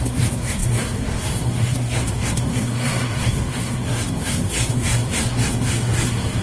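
Pearl Hammer double-edge safety razor scraping through lathered stubble on the neck: a quick series of short, faint rasps, about three strokes a second.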